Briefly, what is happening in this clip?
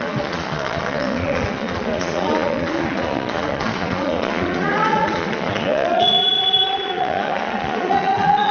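A basketball being dribbled and bouncing on a sports hall court, with players' indistinct shouts, echoing in the large hall.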